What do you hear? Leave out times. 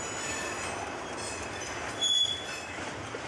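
BNSF diesel locomotives running past close by.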